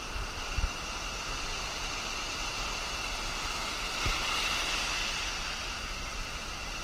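Ocean surf washing up the shore as a steady rushing noise, swelling a little about three and a half seconds in as a wave runs in, with wind buffeting the microphone in a few low thumps.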